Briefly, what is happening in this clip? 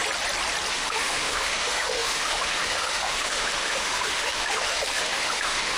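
Small woodland stream trickling and splashing in thin falls over rocks: a steady rushing babble with small irregular splashes.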